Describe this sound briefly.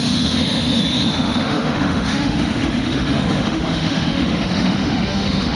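Saint Petersburg Metro train running along the station platform: a loud, steady low rumble on the rails.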